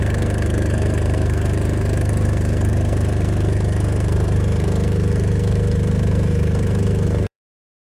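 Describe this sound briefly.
A houseboat's engine running steadily under way.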